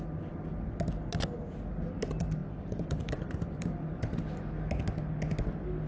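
Typing on a computer keyboard: irregular runs of key clicks as a password is entered, with the loudest keystrokes about a second in. A steady low hum runs underneath.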